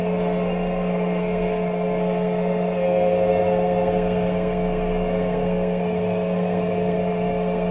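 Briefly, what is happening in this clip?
Xtool KNC91 key cutting machine's spindle motor running with a steady whine as its cutter mills a Suzuki key blade. It grows louder in several stretches while the cutter works the blade.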